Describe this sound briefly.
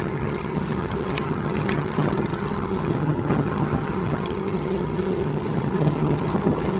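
Wind buffeting the microphone of a camera on a moving bicycle: a steady rushing noise, with a few faint ticks.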